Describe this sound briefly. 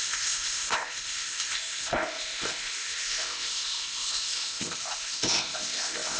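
Beef strips, chorizo and onions sizzling in hot oil in a non-stick frying pan, just after the raw beef goes in. A spatula scrapes and knocks against the pan as it is stirred, in several sharp clicks.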